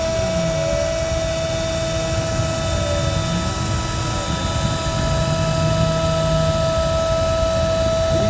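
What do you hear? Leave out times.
Homemade CNC router milling a circular groove into a plate: the spindle runs with a steady high whine over the cutting noise, while the axis motors repeatedly rise and fall in pitch as the cutter follows the curve.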